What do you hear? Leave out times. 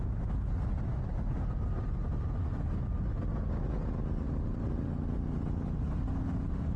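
Royal Enfield Himalayan 450's single-cylinder engine running while riding, its pitch shifting a few times as the speed changes.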